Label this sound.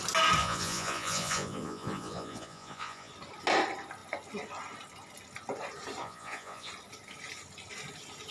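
water pouring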